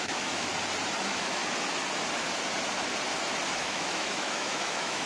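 Waterfall cascading down stepped rock ledges: a steady, even rush of falling water.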